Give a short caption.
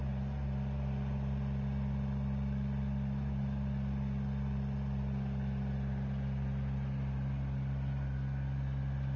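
The Kubota diesel engine of a 1996 Rammax 2900-HF double-drum trench roller running steadily as the roller drives across a yard.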